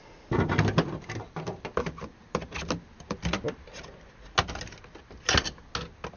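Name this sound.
cordless drill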